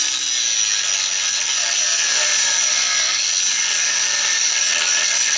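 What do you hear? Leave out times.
Cheap electric angle grinder with an aluminum grinding disc, running steadily while it grinds the old weld off an aluminum tube: a continuous high whine over grinding hiss.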